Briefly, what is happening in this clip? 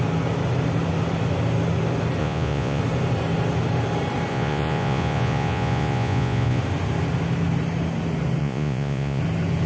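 Heavy diesel engines of a Sany excavator and a dump truck running steadily while the excavator loads soil into the truck.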